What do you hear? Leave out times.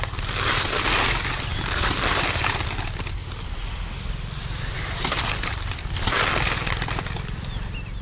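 Bundles of harvested paddy threshed by hand, swung overhead and beaten down to knock the grain loose.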